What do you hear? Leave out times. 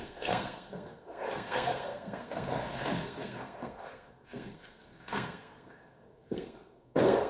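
A large adhesive sheet being peeled and torn off a wall in a run of rustling, crackling pulls.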